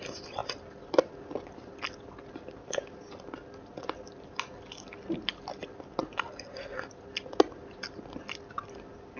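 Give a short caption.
Close-miked eating: biting and chewing chicken tikka pulled off the drumstick bone, with many sharp mouth clicks at irregular intervals over a faint steady hum.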